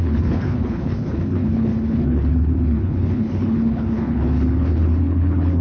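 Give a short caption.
Bus engine running under way, its pitch rising and falling several times as it pulls and eases off, with a steady low drone beneath.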